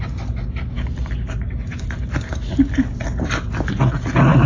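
A small terrier play-fighting: panting and low growls amid quick scuffles and snaps against fists on soft couch cushions. A louder rough burst of scuffling and growling comes near the end.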